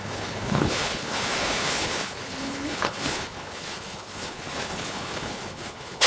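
Camera handling noise: rustling against a fleece blanket and couch fabric, with a few sharp knocks, the loudest about six seconds in.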